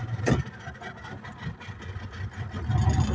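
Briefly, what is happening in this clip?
Outboard motor of a small fishing boat running steadily.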